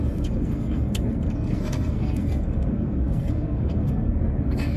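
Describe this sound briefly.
Steady low hum of a parked car's idling engine heard from inside the cabin, with a few faint clicks and rustles.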